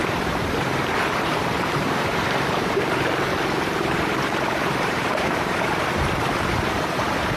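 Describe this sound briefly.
Steady river ambience: wind and water wash with the low hum of a boat engine running, broken by a few faint sharp clicks.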